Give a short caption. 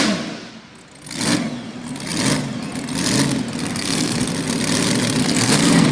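Supercharged V8 of a Mini Rod pulling tractor running flat out under load.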